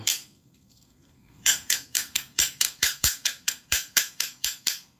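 A quick run of about fifteen sharp metal taps over some three seconds, starting about one and a half seconds in. An electric fan motor's metal end bell is being struck to seat and lock a new sleeve bearing (bushing) and its retainer cap.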